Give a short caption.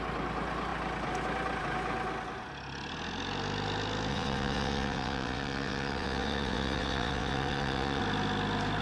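1986 Peterbilt 310 garbage truck's diesel engine running loud and close as the truck moves off on dirt.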